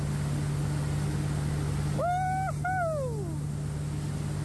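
Boat engine running steadily under way, with the rush of churning wake water. About two seconds in, a person whoops twice: one held note, then one sliding down.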